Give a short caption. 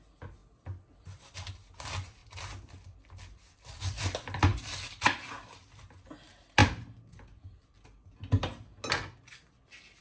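A kitchen knife cutting and shredding a cabbage on a wooden chopping board, in irregular sharp strokes.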